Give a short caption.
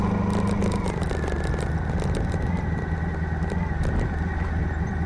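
Motorcycle engine running at low road speed.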